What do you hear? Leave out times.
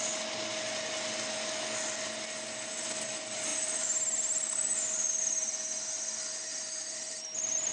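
Smart & Brown Model A lathe starting up and settling into a steady running whine.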